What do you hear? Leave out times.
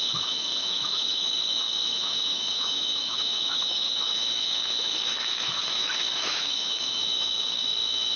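Night insect chorus in a forest.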